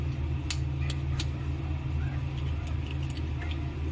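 Raw eggs tapped against a steel knife blade to crack their shells: a few sharp clicks about a second in and lighter ones near the end, over a steady low hum.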